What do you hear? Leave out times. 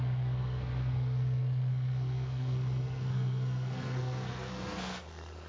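Tupolev Tu-95MS bomber taking off, its four turboprops with contra-rotating propellers giving a deep, steady drone.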